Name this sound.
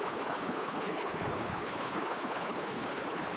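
ambient noise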